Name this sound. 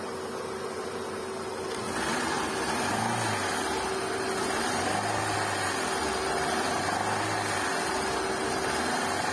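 car engine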